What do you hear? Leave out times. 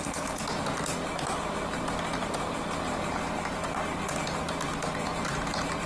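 Typing on a computer keyboard: irregular runs of key clicks with short pauses between them, over the steady noise of a fan.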